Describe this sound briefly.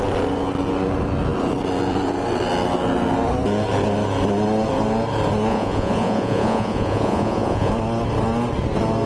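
KTM 125 supermoto engine revving hard as it rides, its pitch climbing and dropping again and again as it runs up through the gears.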